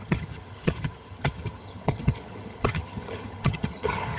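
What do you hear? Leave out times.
A sharp-edged hand stone chopping into dry earth and roots, about nine separate blows at an uneven, unhurried pace.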